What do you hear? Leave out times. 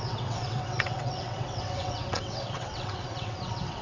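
A few sharp knocks of bamboo poles being handled and set into a bamboo frame.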